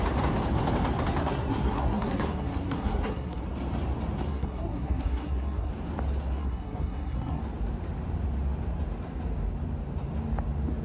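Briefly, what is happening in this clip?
A New York City Subway 4 train running past, its steel wheels clattering with rapid clicks over the rail joints.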